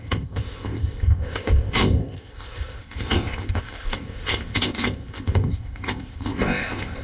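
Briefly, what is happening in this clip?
Hand ratchet clicking in uneven runs as it winds a big clamp's screw, pushing a brake caliper piston back into its bore. Now and then there is a louder metal knock.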